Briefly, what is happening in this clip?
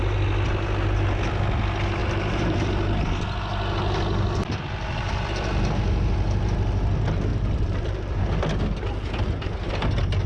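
Renault 651-2 tractor's diesel engine running steadily as it pulls a New Holland 68 square baler past at close range.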